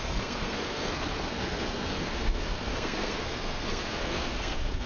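Passing electric train at close range: a loud, steady rushing noise of wheels and air with a heavy low rumble.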